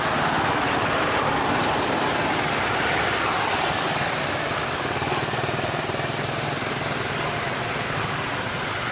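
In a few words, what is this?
background noise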